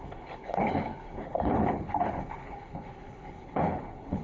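Steel parts of an opened torque converter from a Mercedes 722.9 automatic transmission clinking and knocking as they are handled by hand inside its shell. There are several sharp knocks, the loudest about three and a half seconds in.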